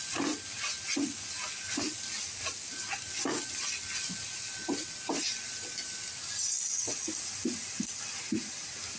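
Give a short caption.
Chopped shallots, onion, garlic and green chili sizzling softly in hot oil in a pan.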